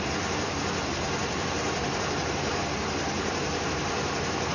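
1987 Chevrolet 305 small-block V8 with throttle-body injection idling steadily on wood gas alone, its gasoline supply shut off.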